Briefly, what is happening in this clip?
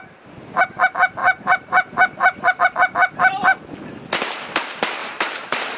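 Goose call blown in runs of short, evenly spaced clucks.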